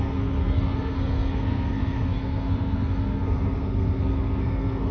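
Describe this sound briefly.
Cabin noise inside a Queensland Rail NGR 700 series electric multiple unit running at speed: a steady low rumble of the wheels on the track.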